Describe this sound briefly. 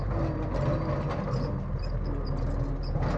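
Tractor diesel engine running under load while towing a ring roller across a field.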